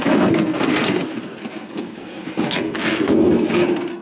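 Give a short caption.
Green plastic-tub wheelbarrow pushed over cracked asphalt, its wheel rolling and its tub and wooden handles rattling.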